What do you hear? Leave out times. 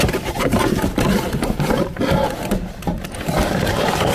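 A cardboard LEGO set box being opened and emptied.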